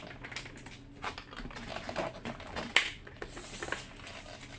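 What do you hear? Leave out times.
Handling noises from a KYT motorcycle racing helmet and its visor: irregular small plastic clicks, taps and rustles.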